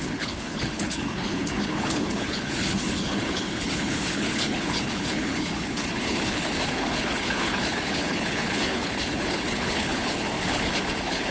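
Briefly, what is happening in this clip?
Loaded rock train rolling past.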